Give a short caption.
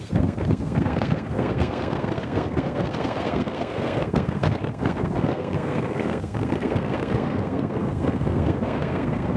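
Strong thunderstorm wind buffeting the microphone: a loud, rushing noise that surges and dips in uneven gusts.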